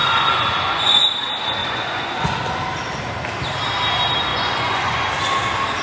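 Busy indoor volleyball hall during a rally: high rubber-sole squeaks on the sport-court floor and a few sharp thuds of volleyballs being hit, over the hall's steady echoing background noise.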